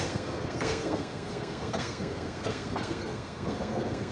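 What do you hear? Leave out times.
Passenger train's steel wheels running over rail joints and points, heard from an open carriage doorway.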